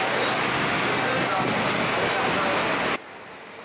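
Busy outdoor street ambience: steady traffic noise mixed with people's voices. It cuts off abruptly about three seconds in, giving way to a much quieter background.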